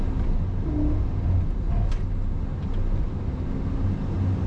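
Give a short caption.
Caterpillar 335 Next Gen hydraulic excavator's diesel engine running steadily under work, with a few sharp knocks.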